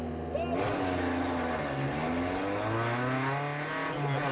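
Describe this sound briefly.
Competition car's engine heard from inside the car, revving hard and changing gear over and over.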